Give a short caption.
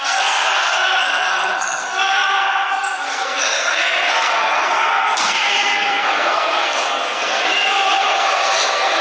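A futsal ball being kicked and bouncing on a wooden sports-hall floor, echoing in the large hall.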